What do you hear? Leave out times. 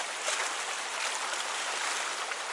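Steady sound of flowing water, like a stream, swelling and easing slightly in level.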